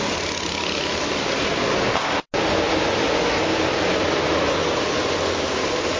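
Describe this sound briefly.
Go-kart engines running on an indoor track, a steady loud din of several karts at once inside a large hall.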